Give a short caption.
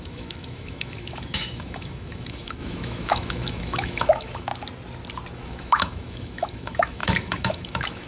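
Small silicone spatula stirring thick béchamel sauce in a saucepan.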